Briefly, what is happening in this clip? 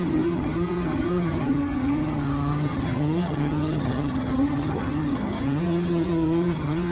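Yamaha sport ATV engine being ridden hard over sand, its pitch rising and falling over and over as the throttle is worked.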